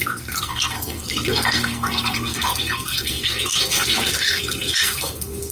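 Tap water running onto hands and wet parrots in a stainless steel sink, splashing and dripping unevenly.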